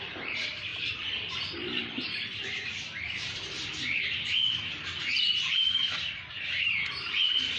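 Birds chirping over and over: short high calls, many sliding up or down in pitch, several each second.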